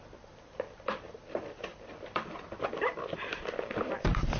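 Plastic and cardboard toy packaging crackling and clicking as it is pried apart by hand, with one loud thump near the end.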